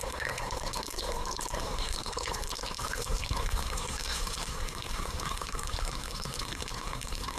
Faigne - Réserve Naturelle du Grand Ventron, Cornimont, France